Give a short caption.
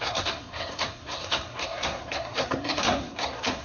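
Hydraulic shop press being pumped by hand.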